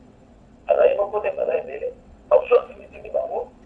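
Speech heard over a telephone line, thin and cut off in the highs, starting about a second in.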